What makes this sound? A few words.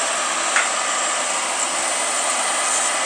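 heat gun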